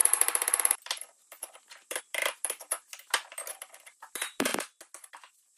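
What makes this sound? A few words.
anvil hold-down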